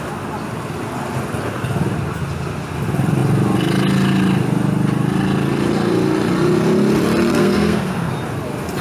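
Street traffic with a motorbike engine running close by, growing louder at about three seconds in and easing off near the end. Indistinct voices sit underneath.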